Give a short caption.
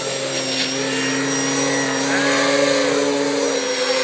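Propellers of radio-controlled model aircraft whining, one pitch held steady and another wavering up and down as the throttle changes.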